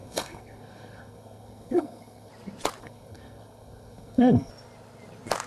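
Stock whip cracked three times, one sharp crack about every two and a half seconds.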